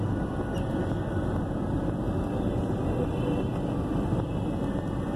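Steady rumble of road and engine noise heard from inside a moving car's cabin.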